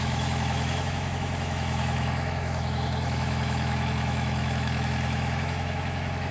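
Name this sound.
engine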